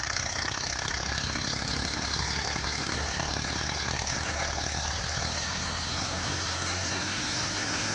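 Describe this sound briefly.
John Deere 510 tractor's diesel engine revving up to full throttle and labouring under heavy load while pulling against a wheel loader.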